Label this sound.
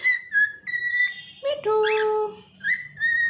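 cockatiel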